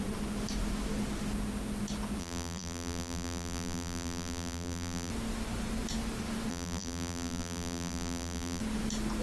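Computer mouse buttons clicking now and then, about seven sharp clicks at irregular intervals, as a map is dragged across the screen. A steady low electrical hum runs underneath.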